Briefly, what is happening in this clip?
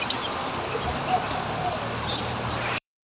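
Crickets trilling in a steady high drone over faint outdoor hiss.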